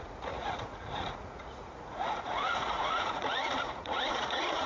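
Brushed electric motor and gearbox of a Tamco Ranger 1/10-scale 4WD RC truck whining in short throttle bursts, the pitch rising with each burst. The bursts come close together and are loudest in the second half.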